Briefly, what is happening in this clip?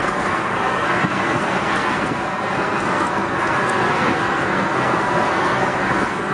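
Steady engine and tyre noise of a car driving along a city road, an even hum with no sudden events.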